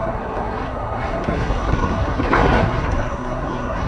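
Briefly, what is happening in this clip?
Solaris Urbino 18 articulated city bus heard from inside while driving: a steady drone of drivetrain and road noise with a faint whine.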